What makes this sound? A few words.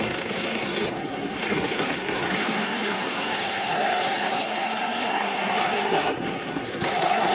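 wood lathe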